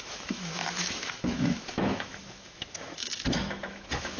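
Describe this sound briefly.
A steel wrench clinking against a cordless drill's metal chuck and being handled and set down on a wooden bench. It makes a run of light metal clinks and several sharp knocks.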